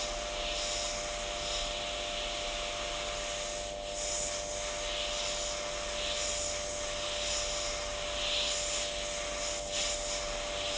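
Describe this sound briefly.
Hot air rework station blowing onto a USB flash drive's controller chip, with an extraction fan running.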